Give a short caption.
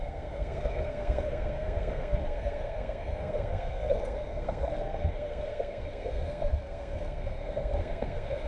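Muffled underwater sound through a camera's waterproof housing.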